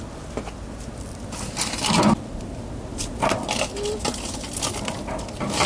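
Crumpled newspaper crinkling in several short bursts as it is pushed into a wood stove's firebox onto the metal grate, the loudest near the end.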